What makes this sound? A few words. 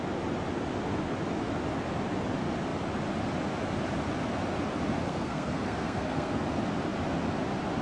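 river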